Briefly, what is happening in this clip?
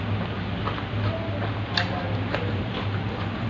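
Close-up eating sounds: chewing and mouth noises, with scattered sharp clicks as fingers mix rice and fish curry on a metal plate. A steady low hum runs underneath.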